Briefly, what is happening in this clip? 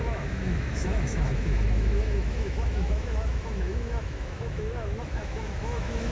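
A car driving on city streets: a steady low engine and tyre rumble that rises and falls slightly as it goes.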